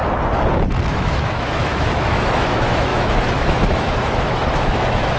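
Motorboat under way, its engine running steadily beneath a rush of wind and water, with a momentary dropout about a second in.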